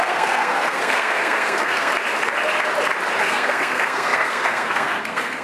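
Audience clapping and cheering for a student whose name has just been called, with a few whoops over the clapping; it eases off near the end.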